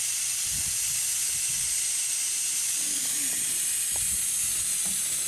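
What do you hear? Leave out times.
Air hissing steadily out of a Jeep tire's open valve stem, its Schrader valve core removed so the tire deflates fully.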